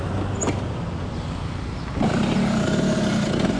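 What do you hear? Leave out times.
Restored red Vespa scooter with a 200cc engine, running while being ridden, with rushing wind noise.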